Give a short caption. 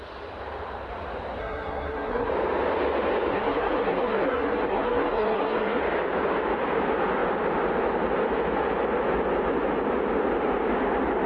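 Airbus A340-500's four Rolls-Royce Trent 500 turbofans on a landing: the engine noise swells as the airliner passes on final approach, with a whine that slides slowly down in pitch. After touchdown.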